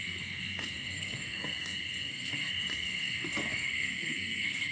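Night insect chorus, a steady high-pitched trilling, with a few faint clicks.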